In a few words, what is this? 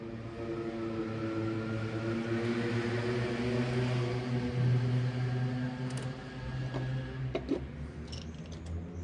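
vehicle engine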